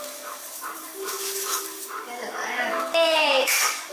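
A faint quiet stretch, then near the end a short high-pitched cry that falls in pitch, followed at once by a single sharp hand slap: a high-five.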